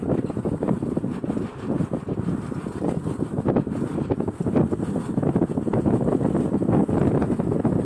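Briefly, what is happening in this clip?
Motorcycle engine running while riding along at speed, mixed with wind rushing and buffeting over the microphone, the level rising and falling throughout.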